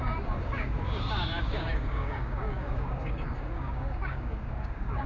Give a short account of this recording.
A lot of people are waiting to watch planes take off and land, Aircraft flying through, Traffic Sound, Binaural recordings, ( Proposal to turn up the volume ), Zoom H4n+ Soundman OKM II